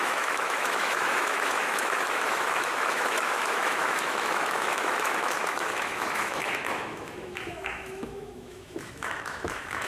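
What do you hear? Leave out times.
Audience applauding.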